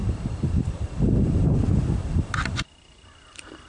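Wind buffeting the microphone in an irregular low rumble, with a couple of sharp clicks near the end, then an abrupt drop to near quiet.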